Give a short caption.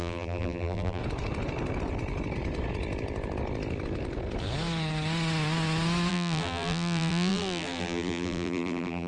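Muffler-modified Stihl top-handle chainsaw revving: a quick string of throttle blips, one more short rev.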